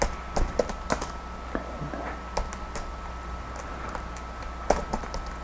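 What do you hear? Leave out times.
Computer keyboard typing.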